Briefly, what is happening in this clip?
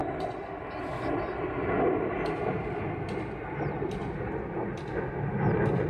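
Sukhoi Su-30MKI fighter's twin turbofan jet engines.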